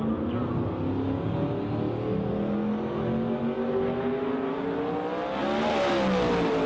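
Twin-turbo Pontiac Firebird drag car's engine running hard, its pitch climbing steadily as the car leaves the starting line. About five and a half seconds in it goes past loudly with a rush of noise, and the pitch then falls away.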